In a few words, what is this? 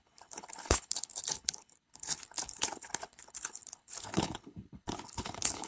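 plastic wrap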